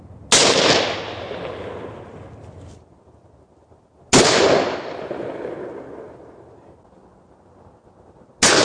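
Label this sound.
revolver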